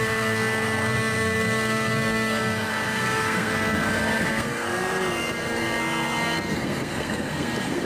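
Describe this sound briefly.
Radio-controlled scale Bell helicopter model flying low and hovering: the steady whine of its engine and spinning rotors.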